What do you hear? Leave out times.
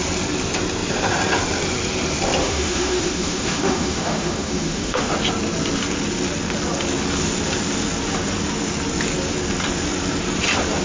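Steaks sizzling steadily in beef tallow in a hot skillet.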